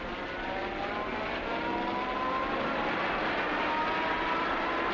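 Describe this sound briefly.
Motor vehicle engine running.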